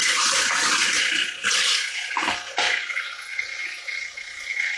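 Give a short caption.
Stand mixer running with its dough hook in bread dough while flour is poured in from a paper bag; the bag crinkles and rustles with sharp crackles throughout.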